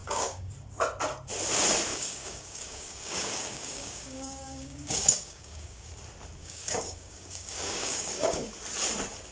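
Rustling and swishing of a kids' play tent's fabric being lifted and shaken out, with light clicks from its thin flexible poles early on, and one sharp knock about five seconds in.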